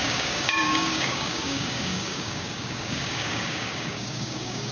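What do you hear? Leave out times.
Hot stainless pan of arborio rice sizzling steadily as vegetable stock is ladled in, the liquid hitting the hot pan in the risotto's next stage of cooking.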